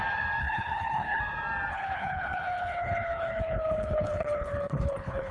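The mechanical Q siren on a fire department heavy rescue truck is winding down, its pitch falling slowly and steadily. A second siren tone rises and falls behind it. Uneven low rumbling bumps come in near the end.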